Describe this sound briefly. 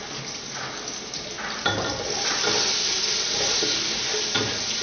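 Chopped onions frying in a nonstick pot as they are tipped in and stirred with a slotted spatula.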